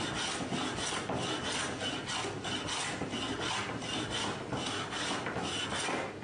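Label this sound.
hand plane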